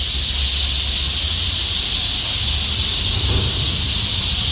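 Outdoor garden ambience: a steady high-pitched hiss over a low rumble.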